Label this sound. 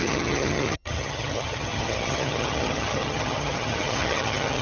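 ocean waves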